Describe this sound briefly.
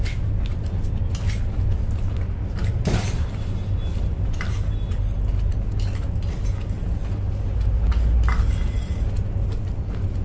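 A steel spoon clinks again and again, at an uneven pace, against a steel wok and a sugar container as granulated sugar is spooned into the pan one spoonful at a time. A steady low hum runs underneath.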